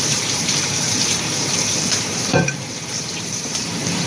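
Kitchen tap running steadily, water splashing onto a plate rinsed under the stream, with a single knock about halfway through.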